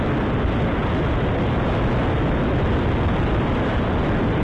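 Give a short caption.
Loud, steady engine and rushing noise from a moving motor vehicle.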